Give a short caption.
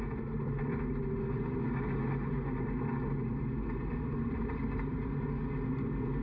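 Super Stock off-road race truck's engine running under hard throttle, heard from inside the truck's cab, its pitch rising and falling as the driver accelerates and lifts.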